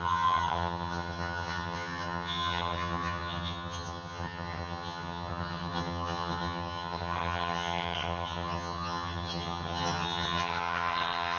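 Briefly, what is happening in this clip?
Indoor volleyball match in a large echoing hall.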